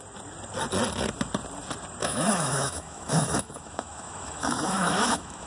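Zipper on a soft vinyl-and-fabric UTV cab enclosure door panel being worked open in several rasping pulls, to fold the clear window down.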